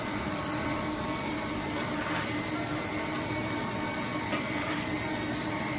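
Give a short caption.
Machinery of a plastic film recycling line running steadily: shredder, belt conveyor and drive motors make a loud, even noise with several steady humming and whining tones.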